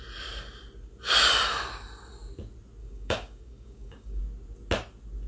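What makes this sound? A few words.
breathing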